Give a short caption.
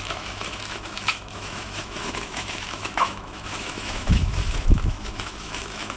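Bubble wrap and plastic packaging being pulled and handled, crinkling and rustling irregularly with scattered sharp crackles.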